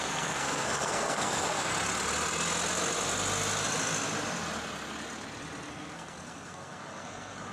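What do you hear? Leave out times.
Wright StreetLite single-deck bus engine idling close by at the stop.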